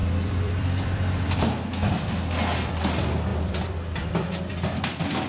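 Scrap-yard crane's engine running with a steady low drone while its lifting magnet pulls scrap metal out of a pickup bed: from about one and a half seconds in, repeated irregular metal clanks and scrapes as the pieces shift and strike each other.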